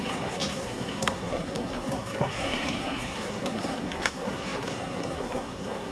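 Wooden chopsticks stirring and lifting sticky, sauced makguksu noodles in a plastic takeaway tray, with wet squelching and a few sharp clicks. The noodles have stiffened into a clump. A faint steady hum runs underneath.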